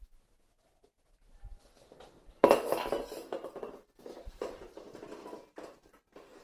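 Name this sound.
dog bowl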